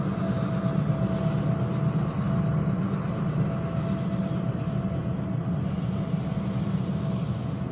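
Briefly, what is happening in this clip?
Steady low hum of an idling engine, with a faint high whine held at one pitch.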